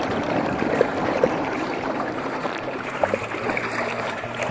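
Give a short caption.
Kayak paddle strokes: the blades dipping and splashing in the water, over a steady run of water noise with many small splashes and drips.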